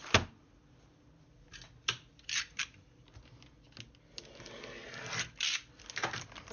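A clear plastic bag being handled and pressed flat on a table: a sharp crack just after the start, then scattered short crinkles and a longer rustle building to a loud crackle a little past the five-second mark.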